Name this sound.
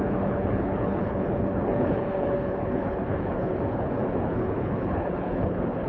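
motorcycle engine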